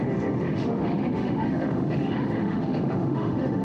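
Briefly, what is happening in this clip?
Steady cabin noise inside an Airbus A330-200 airliner in flight: the constant rumble of engines and airflow, with faint voices of passengers in the background.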